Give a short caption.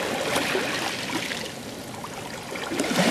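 Sea waves breaking and washing on the shore.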